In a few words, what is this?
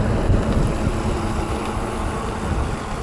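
wind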